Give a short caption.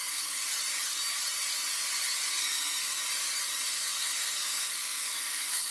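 Comb and hands rustling through hair.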